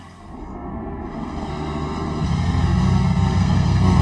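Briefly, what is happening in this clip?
Side-by-side utility vehicle's engine running, fading in from faint and growing steadily louder.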